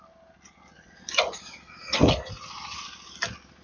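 Three separate knocks and clanks of steel parts on a manual band sawmill being handled. The loudest and deepest comes about two seconds in, with a brief rustle after it.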